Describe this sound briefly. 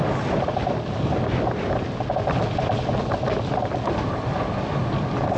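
Bicycle riding along a paved road: steady tyre and wind noise on the microphone, with scattered small clicks and rattles.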